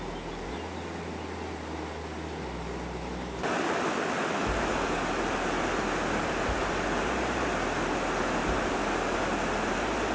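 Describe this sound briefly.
Rushing water of a swollen, muddy stream in flood.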